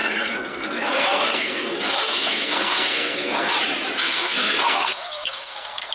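Corded electric drill boring holes into an MDF board, in about four short bursts as the motor spins up and down.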